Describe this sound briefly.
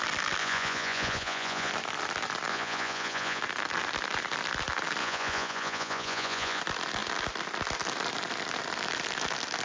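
Strings of firecrackers exploding in a dense, unbroken rattle of rapid bangs, loud and without pause.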